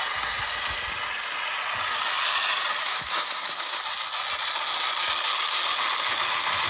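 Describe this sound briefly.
Battery-powered toy train running on plastic track.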